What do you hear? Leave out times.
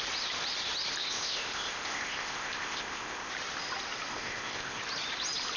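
Steady rush of a forest stream running over small rocky cascades.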